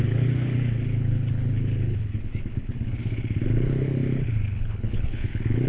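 Motor scooter engine pulling away from a standstill and accelerating, its pitch rising and dropping back a few times as the throttle opens and eases.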